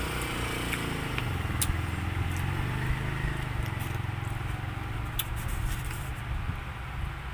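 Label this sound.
vehicle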